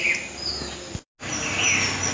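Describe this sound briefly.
Small birds chirping in a short, repeated series.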